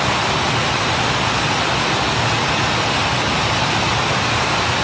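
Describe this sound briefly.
Steady, dense mechanical noise of many cup-chain making machines running at once.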